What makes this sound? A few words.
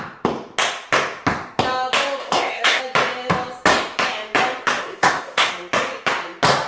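tap shoes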